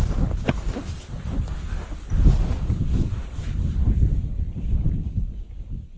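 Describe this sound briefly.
Wind rushing over the microphone.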